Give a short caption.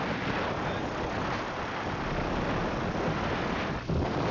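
Loud wind buffeting the microphone during a ride on a moving tricycle, with the vehicle's running noise underneath.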